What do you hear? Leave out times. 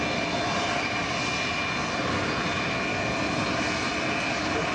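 Antonov An-124-100 Ruslan's Progress D-18T turbofan engines running on the ground after start-up: a steady jet rush with several high whines.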